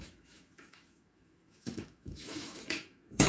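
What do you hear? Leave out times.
Sewing tools (metal scissors, a steel ruler, a tape measure) being handled and set down on a fabric-covered table: a few scattered knocks and light metallic clinks with a brief rustle between them.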